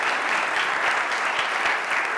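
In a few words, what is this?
applause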